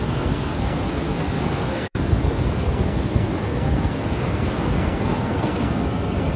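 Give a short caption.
Ocean surf washing and breaking over rock ledges, a steady rush with wind buffeting the microphone.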